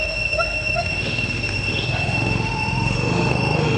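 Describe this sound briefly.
Steady, high-pitched drone of insects.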